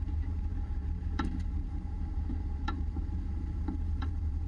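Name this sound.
boat engine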